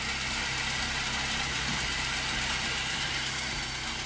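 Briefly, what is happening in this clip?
Four-cylinder 1.4-litre engine of a 1996 Volkswagen Polo idling steadily, heard close by at the gearbox with its fifth-gear end cover removed.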